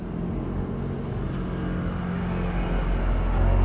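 A road vehicle passing by: a low engine rumble and tyre noise that swell steadily and are loudest near the end.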